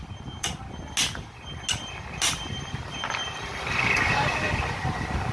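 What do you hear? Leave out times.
Hand hammer striking the steel barrel and bit-holder parts of a 5 kg demolition hammer, about nine sharp ringing metal blows at an uneven pace, to knock loose the jammed bit lock.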